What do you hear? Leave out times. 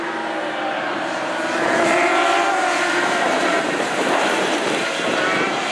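Racing motorcycles passing at speed in a pack, their engines howling, the pitch rising and falling as each bike goes by and shifts gear.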